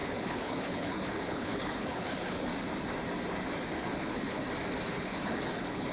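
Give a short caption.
Freight train cars rolling past, a steady, unbroken noise of steel wheels running on the rails.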